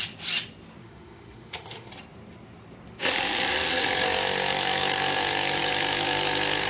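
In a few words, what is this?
impact driver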